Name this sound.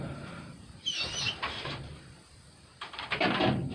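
raccoon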